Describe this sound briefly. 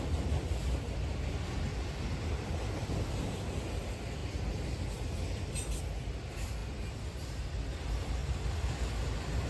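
A long freight train of autorack cars rolling past close by: a steady, low rumble of steel wheels on the rails.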